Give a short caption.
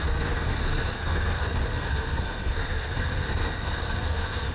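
Honda CBR600F3's inline-four engine running steadily at cruising speed, mixed with heavy wind rush on the action camera's microphone.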